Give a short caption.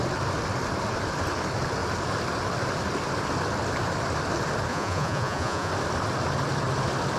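A steady rushing noise of water and wind outdoors.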